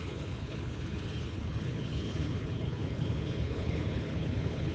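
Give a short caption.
Union Pacific freight train rolling past, a continuous rumble of wheels and cars on the rails.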